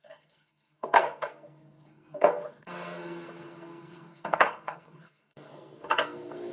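Steel pipe clamps and wood blocks set down on a wooden workbench: four sharp metallic clanks, each followed by a brief ringing of the pipe.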